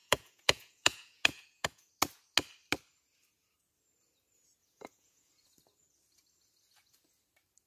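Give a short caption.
Wood being chopped with a blade, roughing out a wooden spoon.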